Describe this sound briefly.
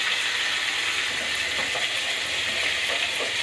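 Chicken breasts and chopped garlic sizzling steadily in hot oil in a nonstick pan, with soy, tomato and chilli sauce added.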